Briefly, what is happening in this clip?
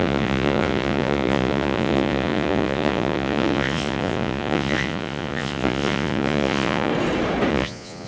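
Freight train's container flat wagons rolling past on the rails, a steady rumble of wheels with clickety-clack over the rail joints and scattered clanks.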